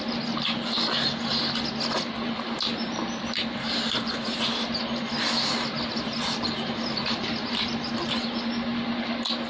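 Close-up eating sounds: chewing and lip-smacking, with scattered sharp clicks as food is eaten by hand from a steel plate, over a steady low hum.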